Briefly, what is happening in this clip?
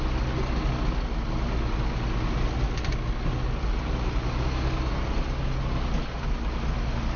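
Zetor tractor's diesel engine heard from inside the cab.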